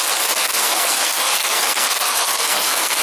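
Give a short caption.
Steady rain falling: a dense, even hiss with scattered sharp ticks of individual drops.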